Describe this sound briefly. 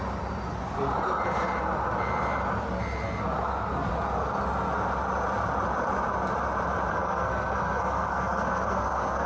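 Radio-controlled scale truck running steadily.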